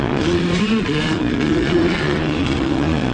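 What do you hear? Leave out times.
Dirt bike engine ridden hard around a motocross track.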